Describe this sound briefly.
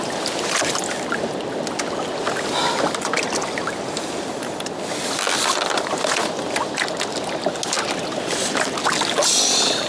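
Sea water sloshing and lapping against a kayak's hull, with scattered knocks and splashes.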